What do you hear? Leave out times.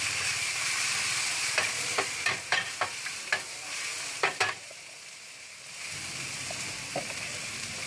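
Rice pin noodles, bean sprouts and greens sizzling on a large flat steel pan over a gas burner.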